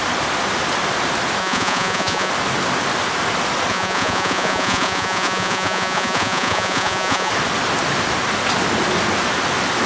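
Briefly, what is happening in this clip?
Steady rain with distant thunder.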